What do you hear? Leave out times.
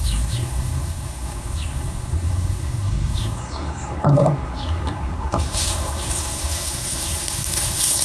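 Scattered knocks and clatter, two of them sharp and loud.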